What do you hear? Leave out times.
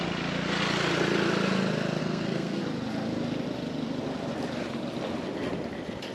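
Street noise.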